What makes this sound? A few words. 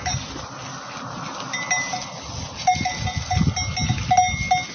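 livestock bell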